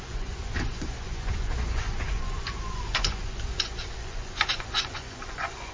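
Scattered light clicks and ticks of metal parts as a mini lathe's three-jaw chuck is turned slowly by hand, sweeping a dial test indicator, over a faint low rumble.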